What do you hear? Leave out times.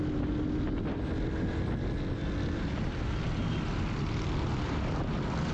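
Motorcycle engine running while riding in traffic, its pitch slowly rising and falling with the throttle, under a loud, steady rumble of wind and road noise.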